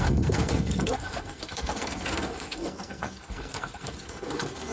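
Homing pigeons cooing, loudest in the first second, with scattered light clicks and knocks.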